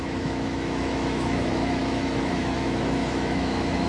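A steady mechanical hum holding several even tones, at a constant moderate level.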